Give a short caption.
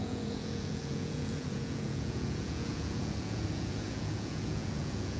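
Steady low rumble and hum of motor traffic.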